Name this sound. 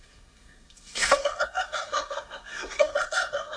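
laughter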